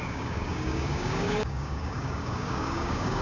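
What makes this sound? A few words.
truck engine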